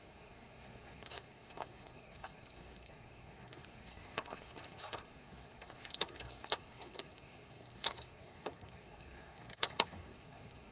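Plastic relay socket, timer relay module and wires handled by hand on a wooden bench: scattered light clicks and taps at an irregular pace.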